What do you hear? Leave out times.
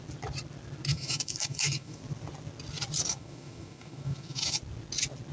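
Large kitchen knife peeling and cutting a fresh apple by hand: faint, irregular crisp scrapes and small clicks as the blade shaves the skin and cuts the flesh. One duller knock comes late on.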